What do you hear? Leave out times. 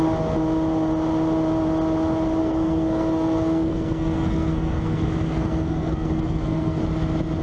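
Engine and propeller of a powered paraglider trike running steadily in flight.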